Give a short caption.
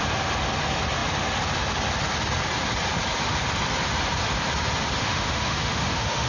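Heil gas furnace blower, a squirrel-cage fan wheel, running: a steady rush of moving air over a low motor rumble. The blower is failing, turning too slowly to move enough air, which was freezing up the A/C coil.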